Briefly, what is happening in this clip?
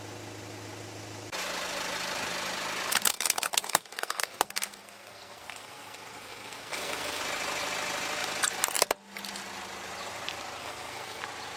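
Car engine idling while a tyre rolls slowly over plastic toys.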